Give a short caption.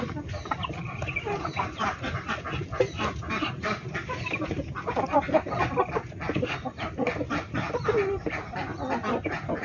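Birds calling in short, repeated calls, over dense crackling clicks of dry nest straw being handled.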